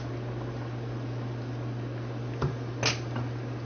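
Pasta water at a rolling boil in a stainless steel pot, bubbling over a steady low hum, with two short knocks near the end, less than half a second apart.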